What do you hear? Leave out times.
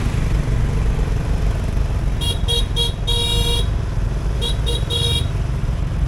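Motorbike and road-traffic noise with a steady low rumble.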